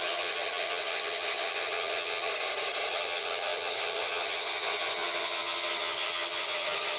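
Steady hiss of static from a ghost-hunting spirit box sweeping radio frequencies, with faint tones drifting underneath.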